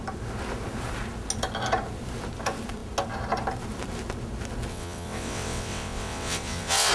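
A wrench tightening the bolt that fixes a stainless-steel V-shell onto a lab blender's shell drive shaft: faint, scattered light metal clicks, with one louder brief noise near the end.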